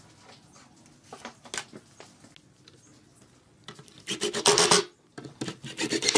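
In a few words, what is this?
wood rasping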